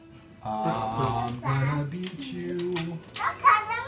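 A low man's voice humming a tune in held, stepped notes for about two and a half seconds, followed near the end by a few sharp clicks, the loudest just before the end.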